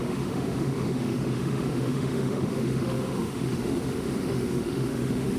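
Ride-on miniature railway train running along the track, heard from a passenger car: a steady low rumble.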